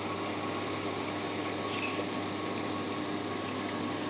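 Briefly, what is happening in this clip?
AquaCannon aeration system running: a steady machine hum with a few held pitches, over a constant wash of water churning as the aerator boils the surface into foam.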